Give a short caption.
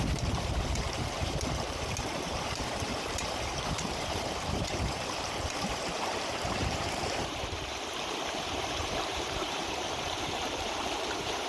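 Shallow river rushing steadily over rocks and small rapids.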